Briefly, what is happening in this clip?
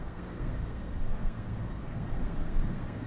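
Mi-17 helicopter running in a low hover: main rotor chopping, with a steady high whine from its twin turboshaft engines.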